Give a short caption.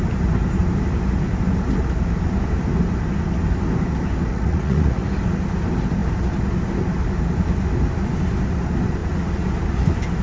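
Train running at speed, heard from inside the carriage as a steady, loud noise heavy in the low end.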